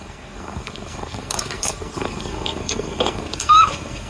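A white kitten purring steadily right beside the microphone. A few faint clicks and one brief high squeak are heard about three-quarters of the way through.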